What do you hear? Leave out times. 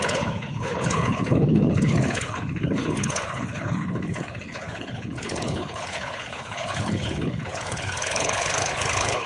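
Small engine of a homemade mini tractor running, rising and falling as it pulls a loaded trailer.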